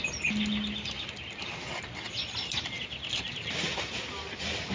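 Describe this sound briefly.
A domestic hen clucking a few short times, with faint chirping of small birds and a few sharp light clicks.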